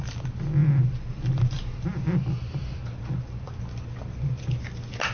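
Baseball cards and a torn wax-pack wrapper being handled on a desk mat: faint rustles and a few soft low thuds over a steady low hum, with one sharp tap just before the end.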